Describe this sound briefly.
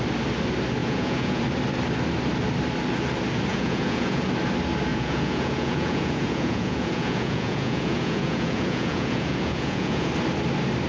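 Trefimet UltraOxibar oxygen thermal lance burning through the slag tap hole of a copper furnace: a steady, loud hissing rush of oxygen-fed burning metal that does not let up.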